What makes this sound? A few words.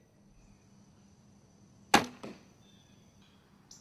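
bow and arrow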